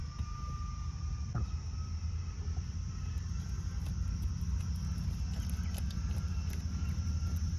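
Outdoor ambience: a steady high chirring of insects over a low steady rumble, with a few faint clicks.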